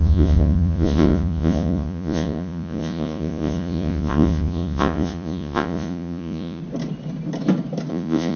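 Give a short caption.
Irregular metallic clicks and scrapes of a hand tool turning the stem of an air conditioner condenser's service valve, opening it to let refrigerant into the line set.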